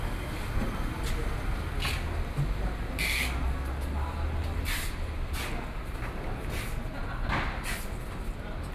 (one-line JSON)
{"title": "中山區新喜里, Taipei City - In the Street", "date": "2014-02-15 17:35:00", "description": "walking In the Street, Traffic Sound, Binaural recordings, Zoom H4n+ Soundman OKM II", "latitude": "25.07", "longitude": "121.53", "timezone": "Asia/Taipei"}